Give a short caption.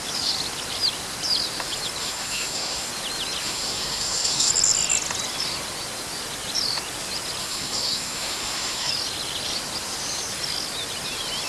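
Small birds chirping and singing faintly and continuously over a steady background hiss.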